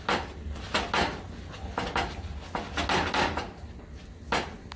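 Paper towels crinkling and rustling in about six short bursts as hands press and pat raw snapper dry, over a faint low steady hum.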